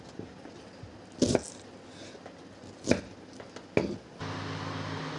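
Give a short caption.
A chef's knife chopping onion on a wooden cutting board.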